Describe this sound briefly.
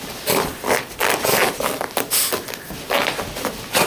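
A freshly bathed wet dog rolling and rubbing its back and fur on carpet.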